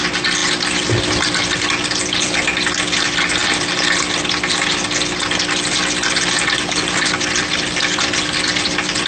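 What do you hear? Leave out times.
Pet water fountain running: water trickling and dripping steadily over a low, steady pump hum.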